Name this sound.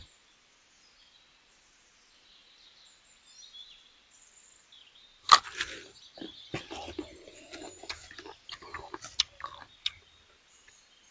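leaf rustling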